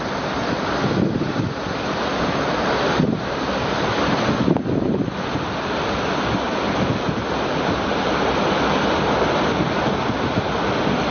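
Wind buffeting the microphone on a moving ferry's open deck, over the steady rush of the churning wake water, with a few short lulls in the first half.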